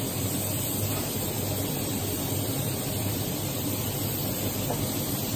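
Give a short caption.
PVC film extrusion line running: a steady, even machinery hiss with a low hum underneath and no distinct strokes or rhythm.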